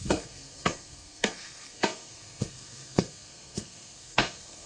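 A broom head slapping down hard on a tiled floor eight times, about one blow every 0.6 seconds, striking at a spider.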